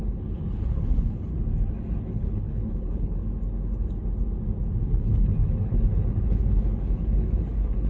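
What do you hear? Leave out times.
Car driving on city streets: a steady low rumble of engine and road noise, broken by a few short sharp knocks.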